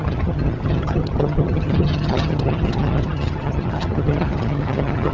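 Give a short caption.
Honda CR-V crawling over a rutted dirt track: a low, steady rumble of engine and tyres with a constant stream of knocks and rattles from the suspension and body as it pitches over the bumps.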